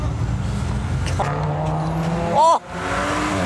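A car's engine running hard as it accelerates past close by, with a short shout from a spectator just before two and a half seconds in.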